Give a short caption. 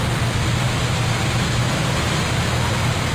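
Many go-kart engines running together on an ice track, blending into a steady dense drone with a low hum underneath and no single engine standing out.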